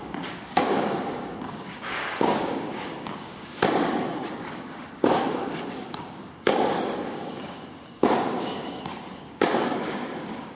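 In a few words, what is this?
tennis ball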